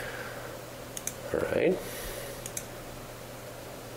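A few faint, scattered computer mouse clicks as menus are opened and items chosen, over a low steady hum.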